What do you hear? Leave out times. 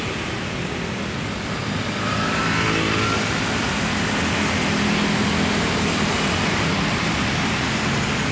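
Steady road traffic: motor scooters and cars running past on a busy street.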